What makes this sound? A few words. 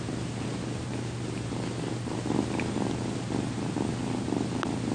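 cat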